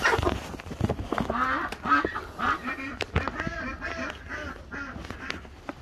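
A flock of chickens clucking: a run of short, repeated calls overlapping one another, with a few sharp taps in the first second.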